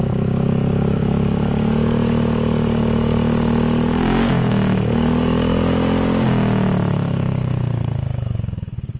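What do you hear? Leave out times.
Honda Vario 150 scooter's single-cylinder engine breathing through an aftermarket stainless Akrapovic-replica slip-on muffler.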